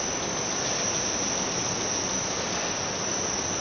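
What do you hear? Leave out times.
Steady, dense hiss with a high whine that drifts slightly up and down in pitch, unbroken throughout.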